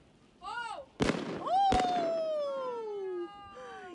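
New Year's fireworks going off: two sharp bangs close together about a second in, with a long pitched sound sliding steadily downward after the second bang.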